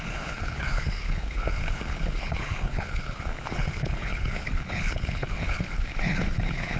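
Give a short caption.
Ice skate blades gliding and scraping over clear lake ice, faint, with a low rumble and scattered sharp clicks and ticks.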